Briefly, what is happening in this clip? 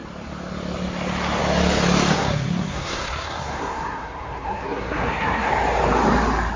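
A motor vehicle passing.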